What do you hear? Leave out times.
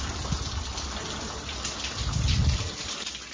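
Shower running: a steady spray of water.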